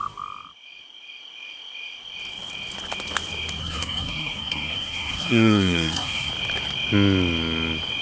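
Night ambience of insects and frogs. A pulsing call cuts off about half a second in, and after a short near-silent gap a steady high insect trill with a pulsing chirp fades in. Twice near the middle there is a short, loud, low call that drops in pitch and then holds.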